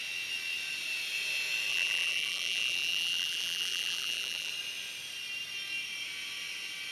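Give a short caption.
Small electric radio-controlled toy helicopter (Kyosho EGG) running, its motor and rotors giving a steady high whine.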